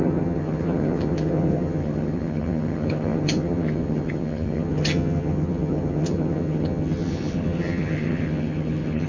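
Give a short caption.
A steady low rumble, with scattered light clicks and taps as the stiff injection pump parts are handled and worked by hand.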